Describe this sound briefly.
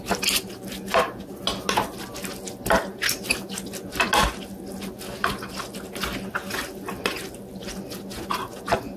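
Spoons clicking and scraping against a glass baking dish as a mayonnaise-dressed tuna salad is stirred: irregular taps, a few of them sharper and louder.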